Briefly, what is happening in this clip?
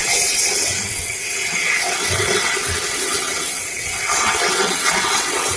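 Motor-driven plate rolling machine running: electric motor, V-belt and chain drive turning the steel rollers as a sheet is rolled into a cylinder, a steady noisy whir with a few brief louder hisses.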